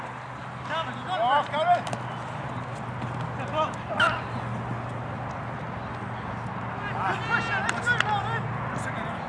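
Raised voices shouting in high-pitched calls across an open sports field, in three short bouts: near the start, at the middle and about three-quarters through. A steady outdoor background noise runs underneath.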